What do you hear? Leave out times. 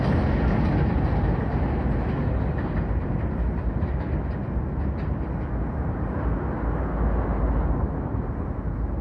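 Kawasaki R142A subway train departing the station, with steady wheel-on-rail running noise.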